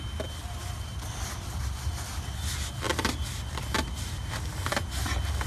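Light clicks, taps and rustles from hands and a cloth working around the engine bay, most of them in the second half, over a steady low rumble.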